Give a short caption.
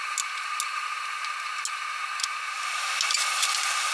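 Small plastic and metal parts being handled on a workbench: a scatter of clicks and clacks from a plastic electrical enclosure and conduit fittings.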